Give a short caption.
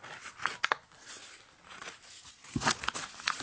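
A sheet of A5 copy paper being folded and pressed by hand into a paper airplane.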